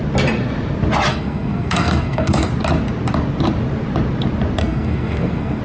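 Scattered metallic clicks and taps of a nut driver fitting onto and turning the screws of a dishwasher's pump and motor assembly, snugging them down so the housing won't leak. The clicks come irregularly and bunch together about two to three seconds in.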